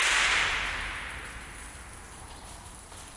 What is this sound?
clap at saltdean tunnel 4
Clapping in echoey spots to capture the impulse-response. You can map the contours to make your own convolution reverbs
ambient, atmosphere, bang, clap, convolution-reverb, echo, impulse-response, reverb, room, snap